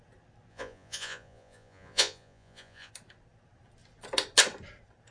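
Scattered light clicks and knocks of a plastic-and-metal handlebar quick clamp being handled and slid onto a tricycle's fork steerer tube, the sharpest about two seconds in and around four and a half seconds in.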